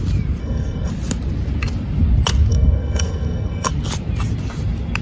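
A narrow metal hand trowel scraping and chopping into soil among grass roots. It makes irregular scrapes and clicks, with one sharper click about two and a half seconds in.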